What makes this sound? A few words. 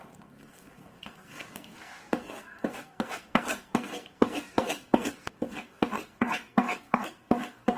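kitchen utensil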